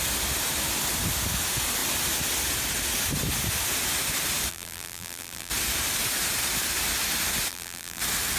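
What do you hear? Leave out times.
Steady rushing hiss of fountain water jets splashing into a pool, slowly growing louder.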